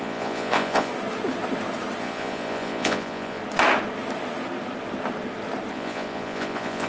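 A small metal nut and bolt being handled and threaded by hand in a mounting hole in a scooter's plastic fairing: a few sharp clicks and taps, with one much louder knock about three and a half seconds in.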